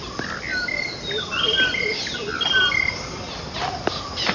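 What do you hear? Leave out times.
Many wild birds chirping and calling over a steady, high-pitched drone of insects.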